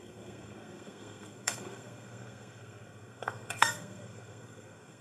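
Steel spoon clinking against stainless steel bowls while spice powder is scraped out into the mango: a single clink under two seconds in, then a quick cluster of three clinks just under four seconds in.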